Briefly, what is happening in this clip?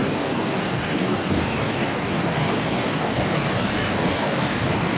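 Waterfall, a steady rush of falling water with no gaps.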